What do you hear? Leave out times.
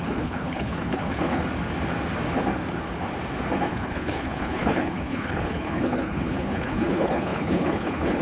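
Running noise of a Tokaido Line train at speed, heard from inside the carriage: a steady rumble of wheels on rail with clickety-clack from the track.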